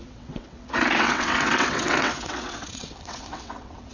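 An F1 Bengal kitten's claws scratching at the carpeted base of a cat tree: a scratching noise lasting about two seconds, starting about a second in, then fading out.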